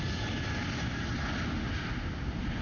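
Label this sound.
jet airliner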